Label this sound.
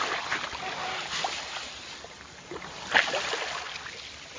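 waves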